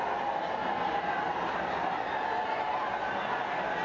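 A large crowd's voices: a steady, dense din of many people talking and calling out at once.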